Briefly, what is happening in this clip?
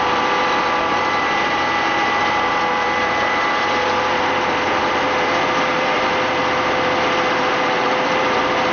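Pacific Tek vacuum excavator running steadily with a whine of several tones, its suction wand sucking up soil from a hole.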